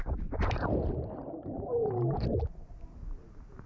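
Muffled, dull sound heard through a submerged action camera in a swimming pool: water rushing and bubbling, with low thumps from swimmers moving. A muffled wavering tone comes about two seconds in.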